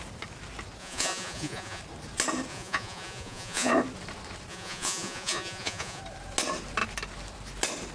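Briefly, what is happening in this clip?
Sledgehammer and hand-hammer blows on a red-hot car axle resting on an anvil.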